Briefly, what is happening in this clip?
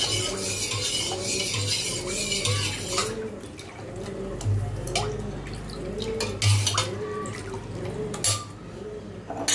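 Steel spoon stirring water and chopped mint in a stainless steel pot, clinking against the pot now and then.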